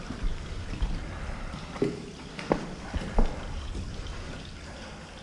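Footsteps scrambling over loose, wet rock: a few scattered knocks and scrapes of stones, with water trickling over the rock.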